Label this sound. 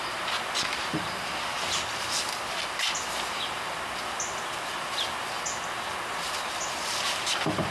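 bird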